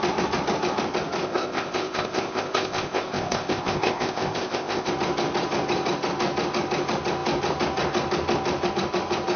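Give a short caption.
CNY E900 portable computerized embroidery machine stitching: a fast, even needle rhythm over a steady motor hum.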